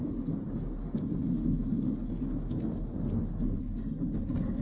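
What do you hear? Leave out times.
Mountain bike rolling over a rough dirt and gravel lane: a steady rumble of tyres and frame vibration picked up through a handlebar-mounted camera, with scattered sharp clicks from gravel and rattling parts.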